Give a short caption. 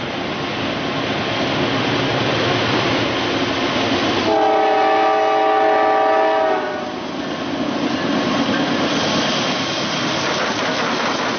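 Norfolk Southern diesel freight train approaching, its rumble growing louder as the locomotives draw near.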